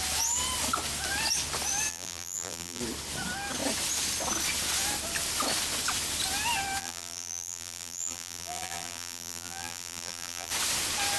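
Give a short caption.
Animals calling in the trees: many short rising chirps scattered throughout, some high and some lower.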